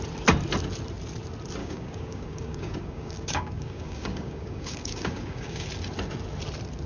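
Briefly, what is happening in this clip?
Items being taken out of a vending machine's pickup bin: a run of small clicks and clatter from the machine's clear plastic flap and a plastic-wrapped spoon.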